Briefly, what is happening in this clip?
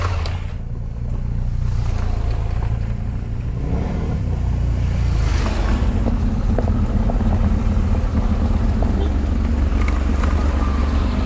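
Adventure motorcycle engine running while riding, with wind noise.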